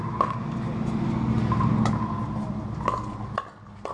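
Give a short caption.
Pickleball rally.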